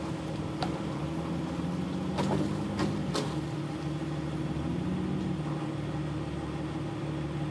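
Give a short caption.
A vehicle's engine running at low trail speed, heard from inside as it drives a bumpy sandy trail, with its pitch shifting now and then.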